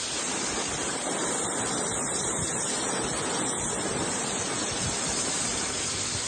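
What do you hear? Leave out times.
Pressure washer jet spraying water onto rubber car floor mats.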